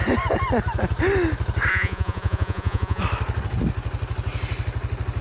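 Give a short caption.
ATV engine idling steadily with an even low pulse.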